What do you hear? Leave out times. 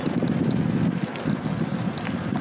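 Small wheels rolling over rough asphalt, a continuous gritty rumble that swells and fades as the ride goes on, with wind buffeting the microphone.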